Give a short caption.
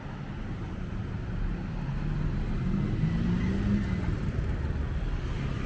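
Street traffic: cars driving past on a city street with a steady low rumble.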